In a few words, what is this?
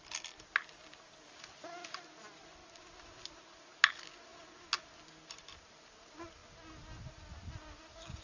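mosquito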